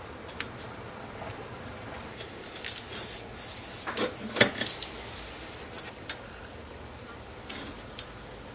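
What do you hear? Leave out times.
Hands peeling the backing off a self-adhesive rubber bumper strip and pressing it onto the edge of a metal mesh radiator guard: faint rustling, peeling and light taps.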